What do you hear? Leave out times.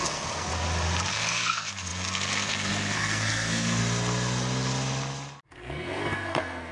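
Several classic competition cars, a Peugeot 205 rally car and a BMW 3 Series among them, driven hard up a hillclimb one after another in short clips. Their engines rev high, the pitch dropping into bends and climbing again through the gears.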